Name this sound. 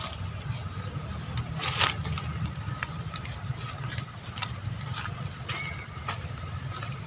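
ambience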